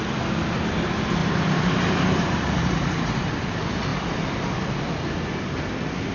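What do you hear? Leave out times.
Jet engines of an Airbus A320 airliner running as it rolls along the runway.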